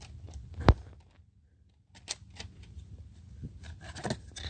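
Handling of a Samsung Galaxy Note 3 and light plastic clicks as its snap-on back cover is pried loose and lifted off. There is one sharp knock about a second in and a short scratchy scrape near the end.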